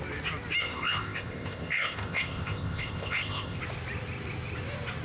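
Steady motor drone from a swarm of quadcopters flying nearby, with a held whine under it. Over it come several short animal calls, the two loudest about a second and two seconds in.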